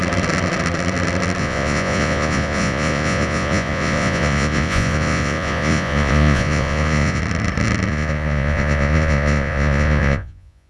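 Blade 350 QX3 quadcopter's electric motors and propellers buzzing steadily, heard close up from the camera on board, with the pitch shifting as it comes down into the grass. Near the end the motors stop abruptly, as the landed drone is shut down.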